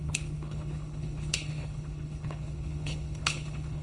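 Kitchen scissors snipping collard greens in a pot of soup: a few sharp snips about a second apart, the last the loudest, over a steady low hum.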